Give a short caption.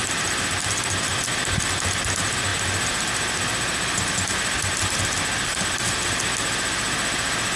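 Typing on a computer keyboard: irregular clicks and taps in short runs, over a steady hiss.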